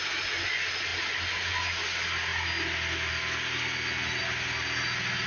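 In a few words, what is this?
power tool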